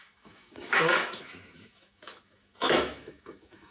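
Two sharp knocks about two seconds apart, the second louder, each fading within half a second: gear being handled and put down on a hard worktop.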